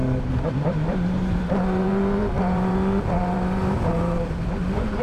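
Kawasaki ZX-10R's 998 cc inline-four running at highway speed under acceleration, over rushing wind. Its note moves in short steps with brief breaks about every two-thirds of a second, typical of gear changes made with the quick shifter and auto-blipper.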